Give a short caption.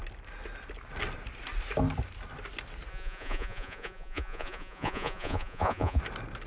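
Mountain bike ridden down rough, rocky singletrack: tyres and frame knocking and rattling over rocks and roots in irregular jolts.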